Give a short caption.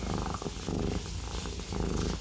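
Siamese cat purring steadily up close.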